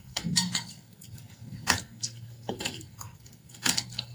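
Metal cutlery clinking and scraping against plates and a large baking tray during a meal, with scattered sharp clicks, the loudest right at the start. A low steady hum runs underneath.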